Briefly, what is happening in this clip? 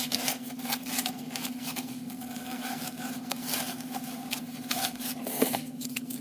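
Pieces of cardboard toilet-paper roll being pushed by hand into a tissue-wrapped cardboard tube: irregular rustling, crinkling and small scraping clicks, over a steady low hum.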